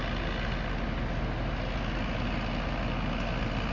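Heavy engine of a tree-removal grapple crane running steadily at a low, even speed.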